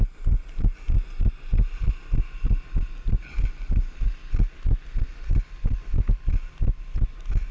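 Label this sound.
footsteps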